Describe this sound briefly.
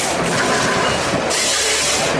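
Ecolog wheeled forest harvester at work, its engine and hydraulics running under load.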